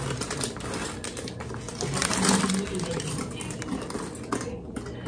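Aluminium foil crinkling faintly as it is handled in gloved hands: a run of small, irregular crackles.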